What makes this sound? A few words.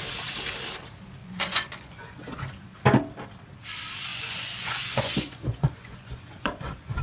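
kitchen sink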